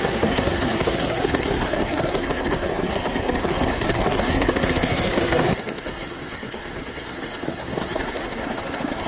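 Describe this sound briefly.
1992 Yamaha 4 hp two-stroke outboard running on a newly fitted replacement carburetor, its lower unit in a bucket of water.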